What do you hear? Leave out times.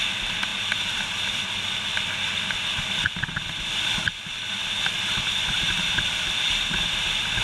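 Motorcycle engine running steadily at cruising speed, mixed with a steady rush of wind noise on the bike-mounted microphone.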